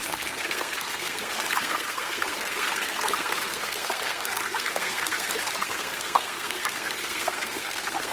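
A steady hiss full of many small crackles, like running water, fading in at the start and then holding level.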